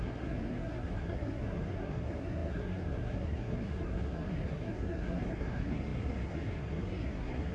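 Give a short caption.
Steady cabin noise inside an Airbus A350-900 airliner in flight at low altitude: a constant rumble of engines and airflow with a faint steady hum.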